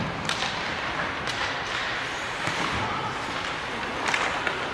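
Ice hockey play in a rink: a steady hiss of arena noise with several sharp clacks of sticks and puck, the loudest one at the end.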